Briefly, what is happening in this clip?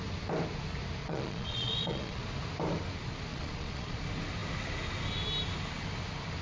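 A heavy blade chopping snakehead fish flesh into chunks on a wooden log chopping block.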